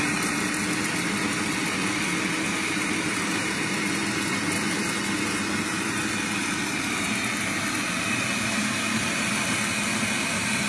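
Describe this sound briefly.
Electric food processor running steadily, chopping basil, garlic and pine nuts into pesto.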